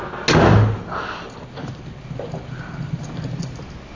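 A door shutting with one loud thud about half a second in, followed by a faint low rumble.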